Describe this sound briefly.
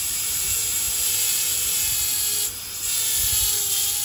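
High-speed dental handpiece running with a chamfer bur, grinding along the lingual finishing line of a plastic typodont lower first molar.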